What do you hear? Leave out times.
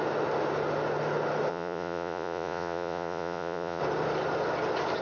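Interior running noise of a KiHa 85 series diesel railcar at speed: a steady rumble of wheels on rail with the drone of its diesel engines.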